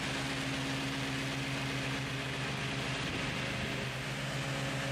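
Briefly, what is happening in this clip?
Zero-turn riding mower running steadily while mowing grass: a steady engine hum over a wide rushing noise.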